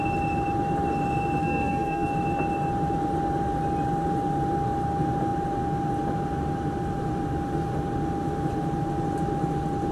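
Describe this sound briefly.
Steady interior noise of an MRT train carriage.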